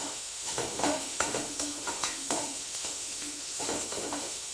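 Crushed small onions, green chilli and curry leaves sizzling in hot groundnut oil in a steel kadai. A slotted steel spatula stirs and scrapes against the pan in repeated strokes, about two a second, with a sharp knock near the end.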